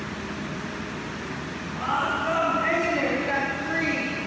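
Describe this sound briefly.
A person's voice, indistinct, with pauses, over a steady low hum.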